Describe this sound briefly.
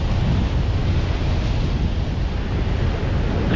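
Ocean surf breaking and washing over rocks, with wind buffeting the microphone as a steady low rumble.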